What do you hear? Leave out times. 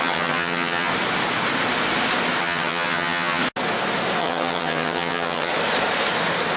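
Three-rail O-gauge model trains rolling over the layout's track: a steady rushing hiss of metal wheels on steel rails with a faint low hum beneath.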